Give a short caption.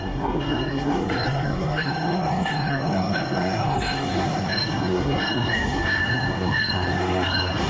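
A two-car Budd RDC rail diesel car train rolls slowly past with its underfloor diesel engines running in a steady low hum. Wheels click evenly over rail joints, and a thin high whine runs alongside.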